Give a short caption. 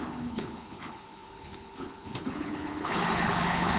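Four-head CNC pattern sewing machine stitching quilted jacket panels, its heads running steadily at speed.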